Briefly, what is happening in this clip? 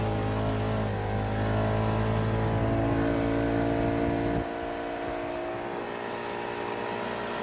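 Polaris RZR side-by-side UTV engine running hard under throttle, its pitch rising and falling with speed.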